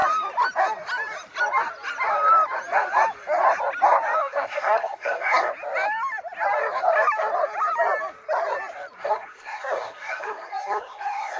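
A team of harnessed sled dogs yelping, yipping and barking together in a loud, unbroken chorus of overlapping high calls. It is the excited noise of racing dogs eager to run at a start line.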